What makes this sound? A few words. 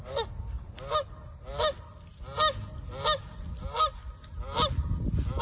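goose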